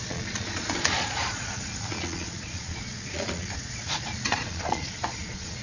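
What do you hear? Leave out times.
Puris deep-frying in hot oil in a metal kadhai.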